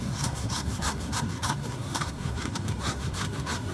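Metal scraper blade scraping the acetone-treated finish film on Epi leather in short, quick strokes, several a second: a faint scratching as the heavy corrective finish is worked off the grain.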